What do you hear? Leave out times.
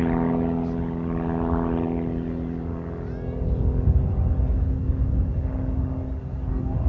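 Reynolds Wildcat Special aerobatic biplane's piston engine and propeller droning overhead, the engine note sliding down and back up several times as it manoeuvres.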